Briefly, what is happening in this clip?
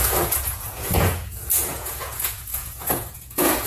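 Bubble wrap and taped plastic packaging being pulled apart by hand: irregular crinkling and rustling with many sharp crackles and snaps.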